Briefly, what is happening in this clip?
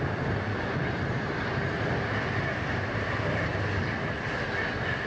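Chinese passenger train, an SS8 electric locomotive hauling 25G coaches, passing at speed.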